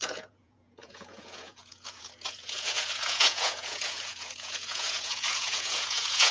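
Tissue paper crinkling and rustling as it is unwrapped by hand, starting faintly about half a second in and growing louder, after one short click just before.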